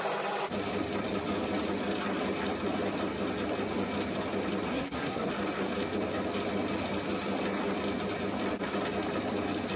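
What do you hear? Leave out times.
South Bend lathe running slowly under power, its motor and gearing whirring steadily as a tapered thread is cut on a steel bar.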